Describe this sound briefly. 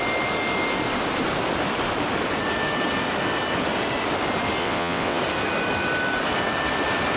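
Shallow forest stream running, a steady even rush of flowing water.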